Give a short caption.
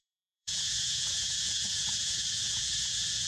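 Steady insect chorus droning high and continuous, over a low background rumble.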